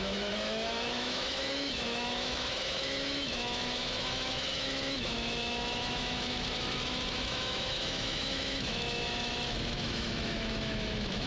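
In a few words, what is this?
race car engine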